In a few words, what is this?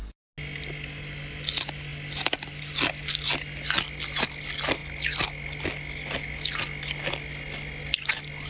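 freezer frost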